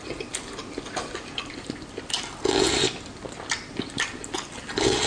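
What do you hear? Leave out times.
A person eating pho close to the microphone: wet chewing and several short slurps of rice noodles and broth.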